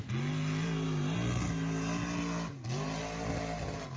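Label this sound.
truck engine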